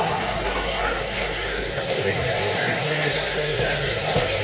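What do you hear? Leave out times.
Crowd voices murmuring and calling out in a live audience between phrases of a Quran recitation. Under them are a steady electrical hum and the hiss of an old recording.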